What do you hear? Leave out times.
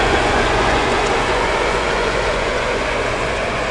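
Neoplan coach's diesel engine pulling away and driving off, a steady engine and road noise that fades gradually as the coach moves away.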